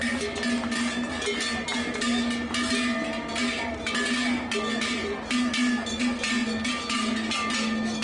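Cowbells on a team of oxen clanging irregularly and continuously as the animals walk in harness, pulling a cart.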